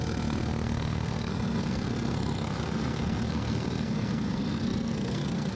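Several Briggs & Stratton LO206 four-stroke kart engines running as a line of karts drives past close by, a steady, dense engine drone.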